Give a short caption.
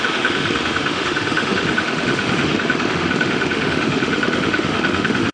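Kubota walking tractor's single-cylinder diesel engine running steadily while the tractor pulls a trailer loaded with sacks of rice through a harvested paddy.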